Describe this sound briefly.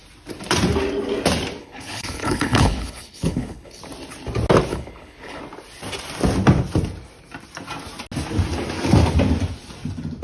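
A large cardboard bike box being handled and opened.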